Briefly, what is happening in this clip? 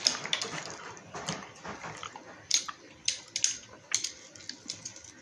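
Wheel pizza cutter slicing through a baked pizza in a metal pizza pan: irregular clicks, knocks and scrapes of the blade and pan.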